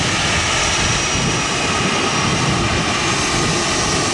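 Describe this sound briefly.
Airbus A320's twin turbofan engines at taxi power as the airliner rolls past.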